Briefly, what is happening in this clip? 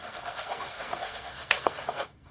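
Shaving brush working shaving-soap lather over a stubbled face: continuous rubbing and swishing of the bristles through the lather.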